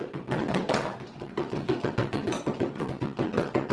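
Hands drumming fast on a wooden tabletop as a drumroll: an even patter of thumps, about seven a second, that dips a little about a second in.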